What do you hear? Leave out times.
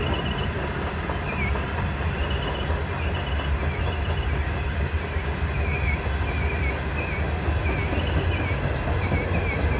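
Indian Pacific passenger carriages rolling steadily across a railway bridge.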